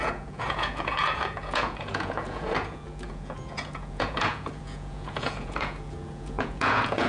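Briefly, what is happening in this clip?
Hard plastic toy parts being handled and pressed together: a Playmobil stable roof pushed and wiggled onto its posts, with irregular clicks, knocks and rubbing scrapes of plastic on plastic.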